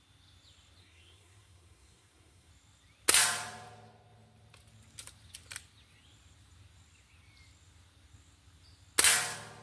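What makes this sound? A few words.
air rifle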